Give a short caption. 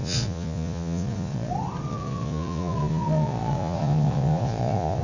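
Vehicle engine running steadily, heard from inside the moving vehicle.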